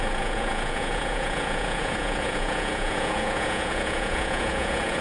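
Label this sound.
go-kart engine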